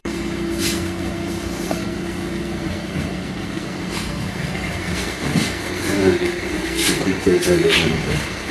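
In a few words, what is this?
hum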